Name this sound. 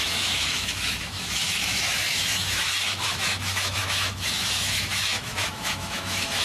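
concrete float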